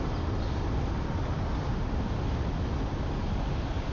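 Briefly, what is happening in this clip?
A car driving along a road: a steady low rumble of tyres and engine with wind noise on the microphone.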